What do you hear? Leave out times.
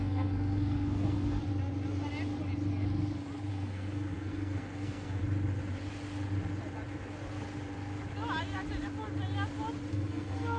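A small motorboat's engine running steadily under way, a constant low drone with a few steady higher tones, over the rush of water and wind.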